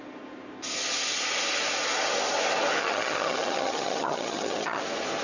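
Lemon juice poured into a very hot stainless saucepan on an induction hob, hitting the metal with a sudden loud hiss that carries on steadily as the juice flashes to steam. Two short knocks come near the end.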